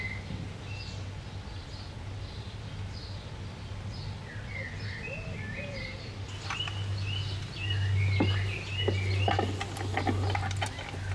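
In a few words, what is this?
ratchet wrench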